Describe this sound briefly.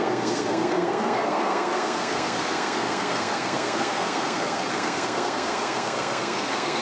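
Large water-cooled circular bridge saw cutting a stone block.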